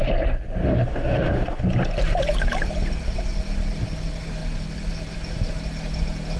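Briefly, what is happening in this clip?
Underwater sound from a camera on a fishing line: water rushing and gurgling past the housing over a low rumble.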